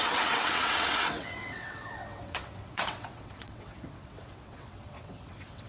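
Compressed-air blow gun blasting into the clutch master cylinder reservoir to clean it out, a loud hiss that cuts off suddenly about a second in. A couple of short clicks follow about two and a half seconds in.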